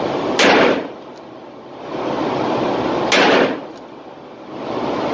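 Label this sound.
revolver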